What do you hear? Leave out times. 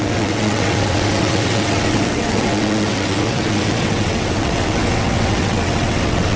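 Cab noise of a Sri Lanka Railways Class M2 (EMD G12) diesel-electric locomotive under way: its two-stroke EMD 567 diesel running steadily, with rail noise.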